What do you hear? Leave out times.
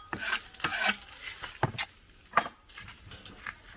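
Irregular knocks and rubbing, scraping strokes from food being prepared by hand.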